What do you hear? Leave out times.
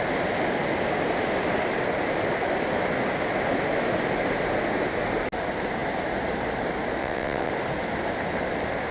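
A shallow river rushing over rocks in a fast riffle.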